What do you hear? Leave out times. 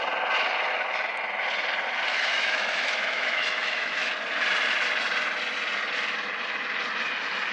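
Airbus Helicopters H130 single-turbine helicopter at takeoff power as it lifts from a hover and departs.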